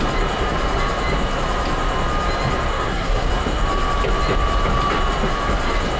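R32 subway car running along the track with a steady rumble of wheels on rail and a few faint clicks. From about four seconds in, a faint high steady tone rides over the rumble.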